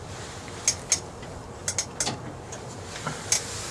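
Scattered light clicks and taps, about six in all, of hands and metal parts being handled at a wood lathe, over a faint steady hiss.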